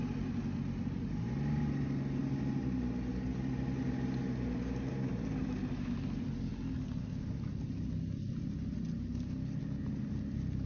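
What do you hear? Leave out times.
Snowmobile engine running, heard from the sled's own back seat.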